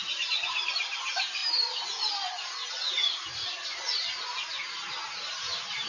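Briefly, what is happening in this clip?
Baby macaque crying in repeated short, high-pitched squeals, angry at being refused the breast by its mother.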